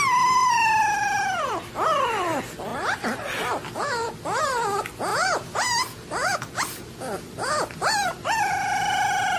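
Puppy howling: a long howl that slides down in pitch at its end, then a run of short rising-and-falling yelps and whines, then another long howl starting near the end.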